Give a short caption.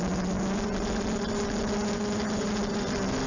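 FPV quadcopter's electric motors and propellers droning loud and steady, heard through the onboard camera's microphone, the pitch dipping and rising a little as the throttle changes.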